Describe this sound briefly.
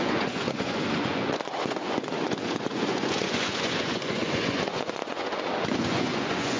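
Dense fireworks barrage: many shells bursting at once into crackling stars. Their pops and crackles run together into a continuous loud rattle, with heavier bangs here and there.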